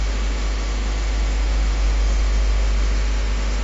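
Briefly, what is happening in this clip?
Steady low electrical mains hum with a faint even hiss.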